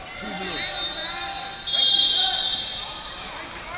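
Coaches and spectators shouting in a large arena hall during a wrestling bout, with a high, steady whistle blast about two seconds in that lasts just under a second.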